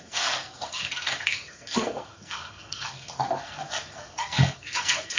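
Staffordshire bull terrier eating cucumber from a stainless steel bowl: irregular wet chewing and licking, with a louder thump about four and a half seconds in.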